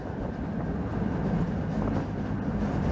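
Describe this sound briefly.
Steady rumble of street traffic and a passing tram, swelling and easing several times, with scattered light clicks.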